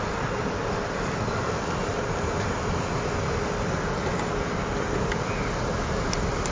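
Steady deep rushing background noise with a faint steady hum underneath, and a few faint ticks late on.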